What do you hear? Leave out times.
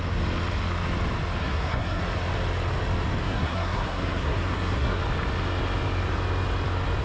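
Vehicle engine and road noise, a steady low drone with overtones.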